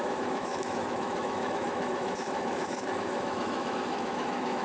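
Arc welding with a stick electrode: a dense, steady crackle over a constant machine drone. Short hissing flares come about a second in and twice more between two and a half and three seconds.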